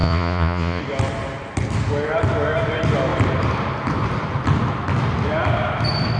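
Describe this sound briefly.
Basketball being dribbled on a hardwood gym floor, a run of sharp, irregular bounces, with voices talking in the background and a few short high squeaks.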